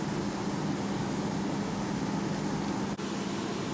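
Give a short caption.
Steady ventilation hum with an even hiss, constant room tone.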